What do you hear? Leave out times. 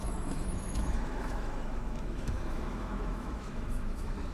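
Car pulling away and driving slowly: a steady low rumble of engine and tyres.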